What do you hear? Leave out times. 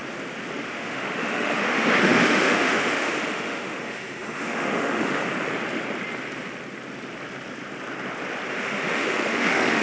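Ocean waves washing in and receding.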